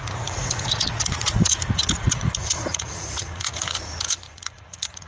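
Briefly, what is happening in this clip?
Brass 7.62x54R rifle cartridges clicking and clinking, irregularly, as they are pressed one by one into the magazine of a Mosin-Nagant 91/30 through its open bolt.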